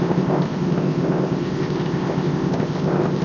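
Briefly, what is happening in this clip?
Boat engine running steadily with a low, even hum.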